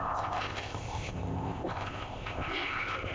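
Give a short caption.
Electric motors and geartrains of 1/10-scale Axial SCX10 RC rock crawlers whining in short spells, the pitch wavering up and down with the throttle as they crawl over rock. A steady low rumble runs underneath.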